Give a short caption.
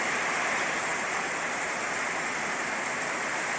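Steady rain falling over rooftops and streets, an even hiss with no breaks.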